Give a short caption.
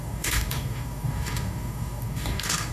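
A few light plastic clicks as the screw cap of a plastic soda bottle is twisted off and set down on the countertop.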